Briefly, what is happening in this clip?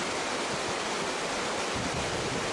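Water rushing through a river dam's spillway gates, a steady loud rush.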